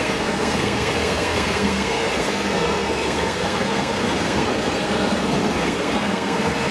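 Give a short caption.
A freight train's tank cars and covered hoppers rolling past at close range: loud, steady noise of steel wheels running on the rails.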